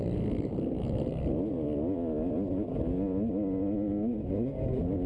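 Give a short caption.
Motocross dirt bike engine heard up close from on board, revving hard and climbing in pitch over and over as the rider works through the gears, falling back between pulls.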